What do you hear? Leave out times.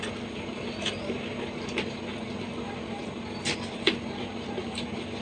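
Close-up eating sounds from someone eating soft boiled vegetables and rice by hand: scattered small mouth clicks and smacks of chewing and of fingers in the food, a few of them louder, over a steady low hum.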